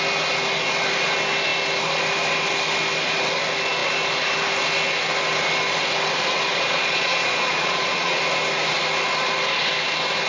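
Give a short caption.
Boeing 777's General Electric GE90 turbofans running at high thrust through the takeoff roll. The jet noise is loud and steady.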